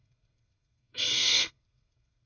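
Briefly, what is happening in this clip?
Barn owlets hissing.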